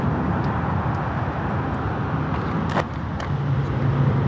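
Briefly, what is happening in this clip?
Murray 22-inch push mower's 4.5 HP engine running steadily.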